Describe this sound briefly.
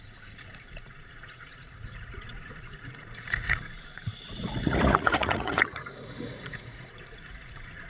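Scuba diver's regulator exhaling.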